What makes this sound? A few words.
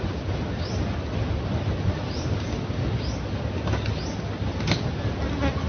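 insect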